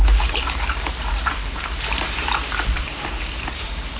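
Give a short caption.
Close-miked biting and chewing of strawberry jelly set with whole strawberries: scattered wet bites and smacks at an uneven pace.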